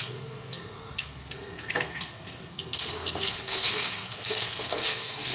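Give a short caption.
Mustard seeds, urad dal and chana dal sizzling and crackling in hot oil in a steel kadai: the tempering stage, stirred with a wooden spatula.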